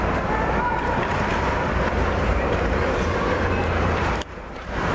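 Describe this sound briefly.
Ice rink game noise: spectators' voices and shouts over a steady arena hum.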